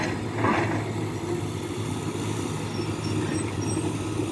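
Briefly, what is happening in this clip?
Tata Hitachi hydraulic excavators' diesel engines running steadily under working load, with clusters of clanks and knocks from the machines and rock.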